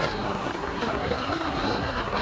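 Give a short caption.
Wind rushing over the microphone of a camera riding along in a road bike race: a loud, steady rush with scattered ticks and clicks through it.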